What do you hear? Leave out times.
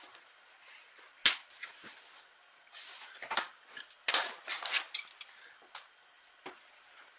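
Handling sounds at a workbench.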